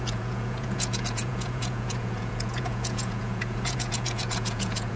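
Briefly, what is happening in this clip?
Socket ratchet clicking in short runs as the ignition-coil bolts are snugged down, over a steady low hum.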